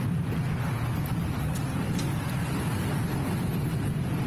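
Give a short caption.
Steady low rumble of wind buffeting the microphone, with road noise, while riding an electric unicycle at speed.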